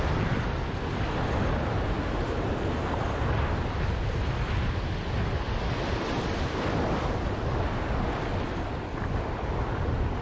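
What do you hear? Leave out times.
Ocean surf washing and breaking close by, with wind rumbling on the microphone.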